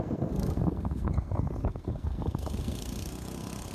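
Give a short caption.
Road and wind noise of a moving car, with wind buffeting the microphone.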